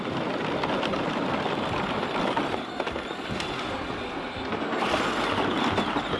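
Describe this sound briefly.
John Deere battery-powered ride-on toy tractors driving, with a steady rumble of hard plastic wheels rolling over gravel and concrete.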